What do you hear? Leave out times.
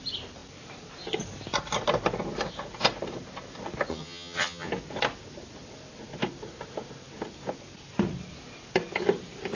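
Mounting screws being put in and run down on a washing machine's new transmission.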